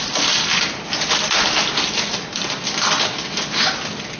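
Trading cards and a clear plastic sleeve being handled: a run of irregular crinkly rustles and scrapes.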